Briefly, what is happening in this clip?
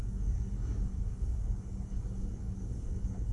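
Low outdoor rumble.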